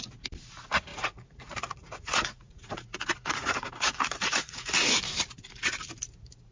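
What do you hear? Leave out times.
Hot Wheels packaging being handled and opened by hand: irregular scrapes, crinkles and clicks.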